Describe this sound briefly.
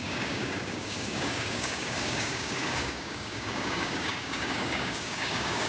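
Freight train wagons rolling across a rail bridge, with a steady rumble and clatter of wheels over the rail joints.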